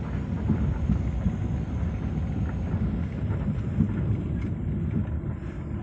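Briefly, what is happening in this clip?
Car driving slowly over a rough dirt track, heard from inside the cabin: a steady low rumble of engine and tyres, with a few short knocks and rattles from the bumpy road.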